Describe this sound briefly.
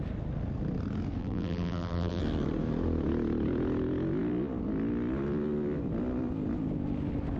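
Off-road racing motorcycle engine running hard under race load, its pitch climbing and dropping back again and again as the throttle is worked and gears change.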